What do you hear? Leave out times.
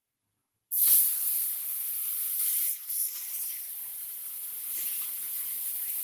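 Water poured into a hot pan of roasted semolina (rava), sizzling and hissing loudly as it hits the pan.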